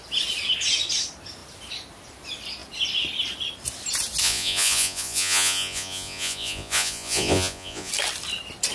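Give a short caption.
Small birds chirping steadily in the forest, with a few scattered knocks and clicks.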